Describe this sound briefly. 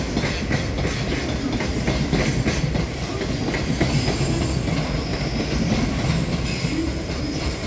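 Freight train of tank wagons rolling past, wheels clattering steadily on the rails.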